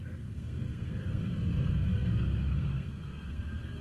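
Street traffic: a vehicle's low engine rumble that swells to its loudest about two seconds in, then drops away about three seconds in.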